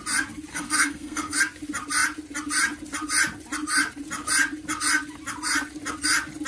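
Domestic guinea fowl calling over and over in an even rhythm, about three short calls a second, over a faint steady low hum.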